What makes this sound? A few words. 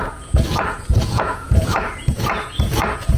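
chopping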